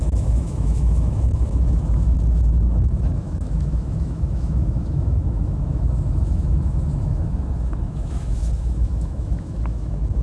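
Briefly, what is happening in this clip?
Car interior road noise: a steady low rumble of engine and tyres on a wet road.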